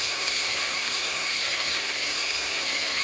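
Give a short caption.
Cordless drill running at steady speed, spinning a polyurethane skateboard wheel while a steel file scrapes grooves into it, with a steady high whine.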